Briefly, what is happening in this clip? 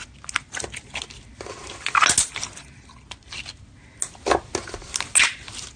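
Slime being squeezed and poked by hand, making irregular sticky crackles and clicking pops.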